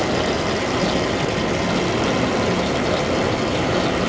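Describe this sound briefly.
Tractor engine running with a John Deere 569 round baler driven off its PTO, a steady mechanical clatter of the baler's drive turning.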